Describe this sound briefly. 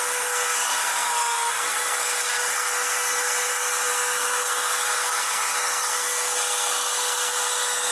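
Makita 18V cordless brushless router starts up and runs steadily with a high whine while its bit cuts a hinge recess into the edge of a timber door.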